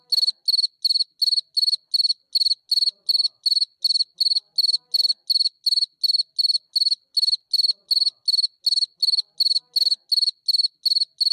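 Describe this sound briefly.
Cricket chirping.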